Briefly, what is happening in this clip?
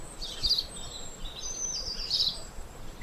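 Birds chirping and singing: a busy, continuous chorus of short chirps, trills and falling whistled notes.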